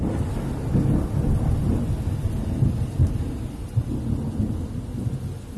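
Heavy rain in a thunderstorm: a loud, continuous low rushing rumble that swells and fades unevenly.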